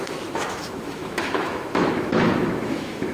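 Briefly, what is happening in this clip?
Irregular knocks and thuds echoing in a large hall, scattered through the whole stretch over a low room background.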